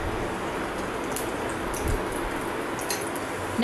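Cashew nuts frying in a little hot ghee in a small pan: a steady, even sizzle with a couple of faint pops.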